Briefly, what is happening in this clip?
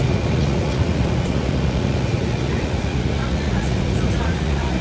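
Cabin sound of a NABI 416.15 transit bus under way: a low engine drone that swells and eases as it pulls away and slows.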